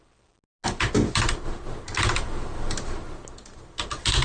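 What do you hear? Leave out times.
Computer keyboard typing.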